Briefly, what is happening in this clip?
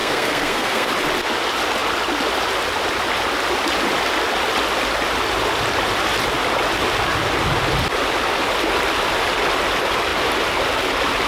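Shallow stream running over rocks: a steady, even rush of water.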